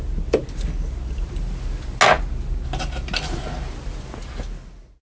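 Hands working a fishing net: a few light clicks and handling noises, with one sharp knock nearly two and a half seconds in, over a low hum. The sound fades out to silence about five seconds in.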